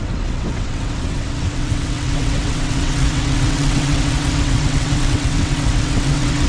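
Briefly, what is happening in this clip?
A fishing boat's motor runs steadily under way, with a rush of wind and water.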